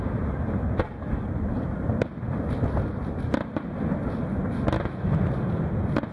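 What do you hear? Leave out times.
Aerial fireworks display: shell bursts going off in quick, irregular succession, many sharp bangs over a continuous low rumble of booms.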